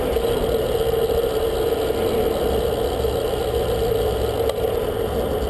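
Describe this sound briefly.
Steady wind rush and road rumble on a bicycle-mounted camera riding at speed, with a constant droning hum and a few faint clicks.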